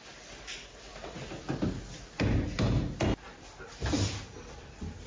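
A quick run of three or four loud knocks and thuds about two and a half to three and a half seconds in, then another thud a little after four seconds: kitchen goods being handled and set down on a counter.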